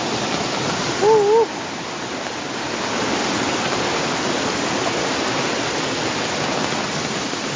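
Steady rushing of a small stream running high and muddy after heavy rain. About one and a half seconds in, a brief wavering pitched sound rises above it.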